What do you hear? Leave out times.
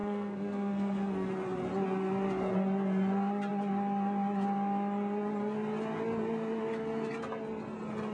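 2002 Acura RSX Type-S's 2.0-litre four-cylinder engine heard from inside the race car's cockpit.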